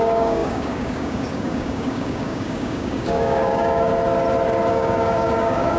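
A Norfolk Southern freight locomotive's air horn sounds a chord of several tones, heard as two long blasts. The first ends under a second in and the second starts a little over three seconds in and holds. Underneath is the low rumble of the approaching train.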